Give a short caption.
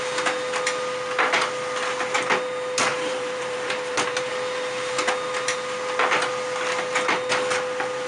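Desktop laser printer running as it feeds and ejects a page: a steady hum with irregular clicks and clacks from the paper mechanism.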